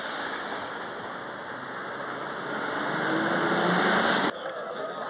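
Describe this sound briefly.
Coach buses and a van driving past in road traffic.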